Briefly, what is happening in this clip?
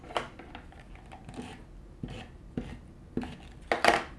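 Paper photos and card stock being handled and slid on a cutting mat: a series of short rustles and light taps.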